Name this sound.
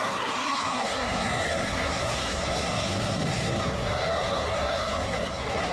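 train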